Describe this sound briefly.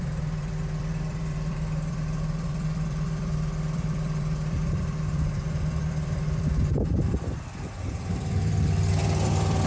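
Cable ferry's engine running steadily, a low even drone.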